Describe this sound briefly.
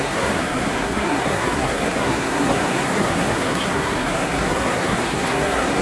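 Fast muddy floodwater rushing in a steady, loud torrent, as heard on field recordings of a river in spate.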